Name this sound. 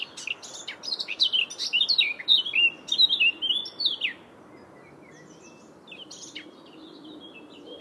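songbird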